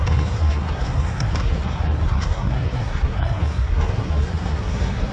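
Steady outdoor background noise: a low rumble with a fainter hiss above it and a few faint ticks.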